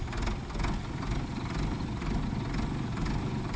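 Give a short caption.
Farm tractor engine running steadily at low speed as the tractor drives down a dirt slope.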